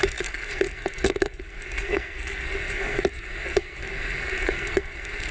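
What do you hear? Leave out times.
A camera tapping and rattling against a vehicle's front windshield in a rapid, irregular chatter of sharp clicks, over the low rumble of the Jeep driving slowly over rough, rocky ground.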